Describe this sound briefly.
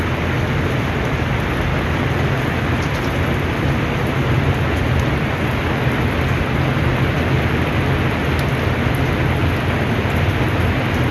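Steady rain falling on wet pavement: a constant even hiss with scattered ticks of individual drops.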